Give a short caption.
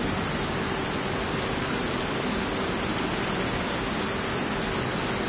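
Chorus of crickets and other insects: a steady, dense high-pitched trilling that runs on without a break.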